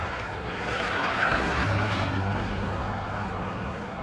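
Ford Focus race car's engine pulling hard through a hairpin and accelerating away. Loudest about a second in as it passes, then a steady, fading engine note.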